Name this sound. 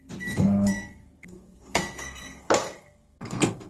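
microwave beeper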